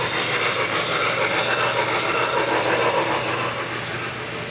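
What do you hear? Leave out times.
HO scale model freight train rolling along the track, its wheels rumbling on the rails.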